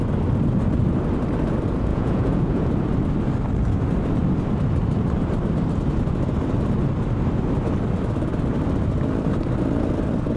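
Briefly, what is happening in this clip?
KTM 300 EXC's single-cylinder two-stroke engine running under way, with wind rushing over the microphone as the bike is ridden.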